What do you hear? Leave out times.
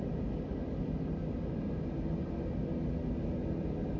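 River water rushing, a steady deep noise that holds even throughout.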